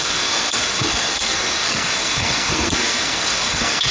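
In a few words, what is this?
computer mouse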